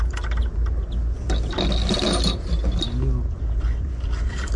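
Spinning fishing reel being wound and handled while a carp is played, giving irregular clicking and rubbing over a steady low rumble.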